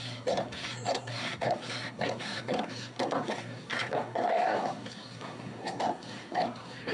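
Scissors cutting through stiff kraft pattern paper: a run of irregular snips and scrapes, with the paper rustling and sliding on the table and a longer scratchy stretch about halfway through.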